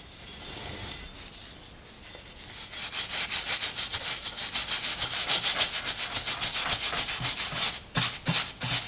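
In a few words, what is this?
wire brush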